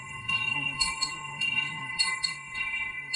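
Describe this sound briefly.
Wind chimes ringing.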